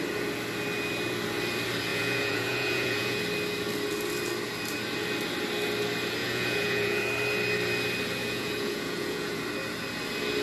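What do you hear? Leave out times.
Upright carpet vacuum with a brush roll running steadily: a high whine over the motor hum, the level swelling and dipping a little as it is pushed back and forth across the carpet. This is the dry-vacuuming pass, picking up dry soil and hair before steam cleaning.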